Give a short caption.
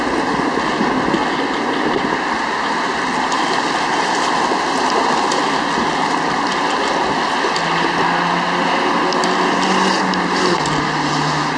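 Seaside ambience: a steady haze of wind and water, with engines passing several times, their pitch rising and falling, and a few sharp clicks.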